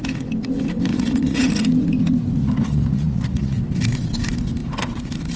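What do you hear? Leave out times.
Clear plastic parts bag crinkling and paper instruction sheets rustling as they are handled, in short irregular crackles over a steady low hum.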